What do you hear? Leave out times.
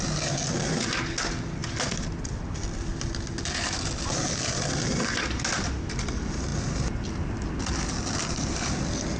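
Skateboard wheels rolling on rough concrete, with repeated sharp clacks and knocks as the board strikes the pavement and curb during tricks.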